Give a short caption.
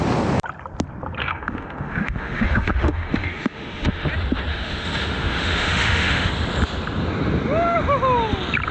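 Seawater and breaking surf.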